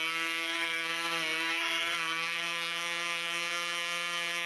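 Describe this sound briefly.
PAW 1.49cc two-stroke model diesel engine running steadily on an 8x4 propeller, a continuous buzz.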